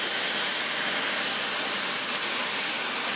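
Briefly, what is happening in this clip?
Airbus A350-900's Rolls-Royce Trent XWB turbofan engines running at taxi power as the airliner rolls past: a steady, loud jet hiss and whine.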